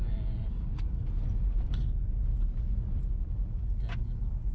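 Car driving, heard from inside the cabin: a steady low rumble of engine and road noise, with a few short clicks or rattles.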